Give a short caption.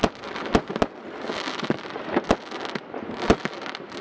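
Many fireworks going off at once.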